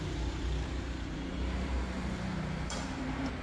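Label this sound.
cutters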